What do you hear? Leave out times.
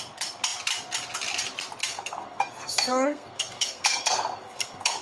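Wire whisk beating eggs in a ceramic bowl.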